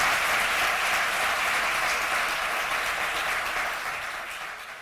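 Audience applauding, full and steady, then thinning and fading out near the end.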